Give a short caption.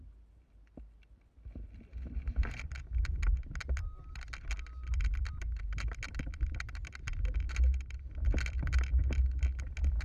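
Wind rushing over the microphone of a camera mounted on an Atos VQ rigid-wing hang glider during a running launch, with rustling and knocking as the pilot's feet pound down the grassy slope.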